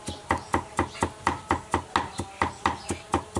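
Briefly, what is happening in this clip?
Cleaver mincing raw meat on a thick wooden chopping board.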